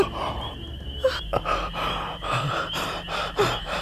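A person breathing heavily in gasping breaths, about one a second, agitated and trying to calm down.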